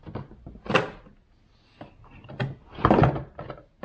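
Toy vending machine being worked by hand: its dial is turned and plastic capsules knock and rattle inside, several short clunks with the loudest about three seconds in.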